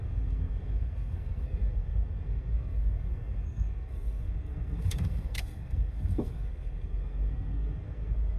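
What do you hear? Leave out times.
Low, steady rumble of a car driving slowly along a town street, heard from inside the cabin.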